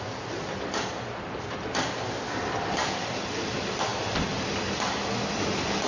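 On-roll garbage bag making machine running, with a sharp knock about once a second over a steady mechanical running noise. A low hum joins near the end.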